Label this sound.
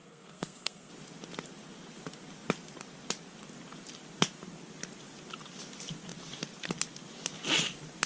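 frying pan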